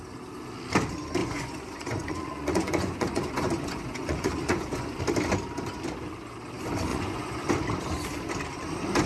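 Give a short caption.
Mack LEU garbage truck's diesel engine running.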